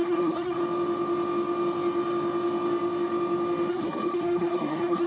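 Atlas Copco ZR 110 FF oil-free rotary screw air compressor running unloaded, a steady whine at two fixed pitches over an even machine hiss.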